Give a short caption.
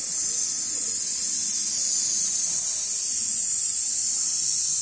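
Richpeace large-format automatic sewing machine running, its sewing head stitching at speed across a clamped frame: a steady, high-pitched buzzing whir.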